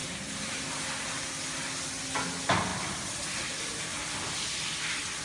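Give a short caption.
Factory noise from a polyurethane foam moulding line.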